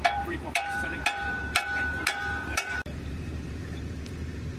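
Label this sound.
sledgehammer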